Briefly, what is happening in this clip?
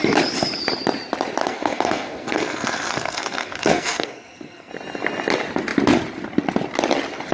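Consumer fireworks going off: a rapid, irregular run of sharp pops and crackles.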